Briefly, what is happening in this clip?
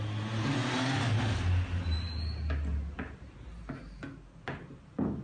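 A motor vehicle passing by.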